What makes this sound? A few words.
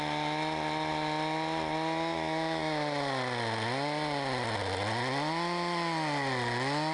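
chainsaw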